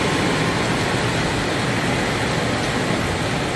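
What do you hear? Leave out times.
Heavy rain falling steadily, an even, unbroken hiss.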